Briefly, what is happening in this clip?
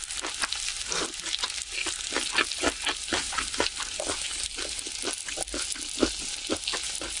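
Pork belly slices and kimchi sizzling and crackling on a hot grill plate, a dense spitting crackle of rendering fat.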